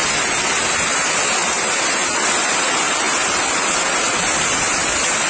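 Hailstorm: heavy rain mixed with hailstones pelting down on wet pavement, a loud, steady, dense rush.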